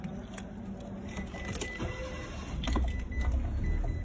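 Car engine running, heard from inside the cabin as a steady low rumble, with a few light clicks and a faint high broken beeping tone starting about a second in.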